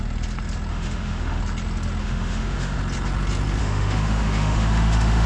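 Pickup truck engine running as the truck drives slowly along a dirt track and approaches, its low hum growing steadily louder as it comes close. Small ticks and crackles from the tyres on the dirt sit over it.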